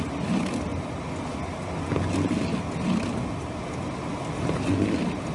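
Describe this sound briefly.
Noise inside a car driving through a blizzard: steady engine and road rumble with gusting wind against the vehicle, swelling and easing unevenly.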